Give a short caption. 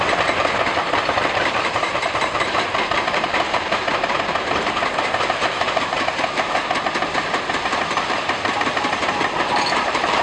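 Heavy excavators demolishing a concrete bridge: diesel engines running under load with a dense, rapid clatter of concrete and steel being crushed and broken by their hydraulic attachments.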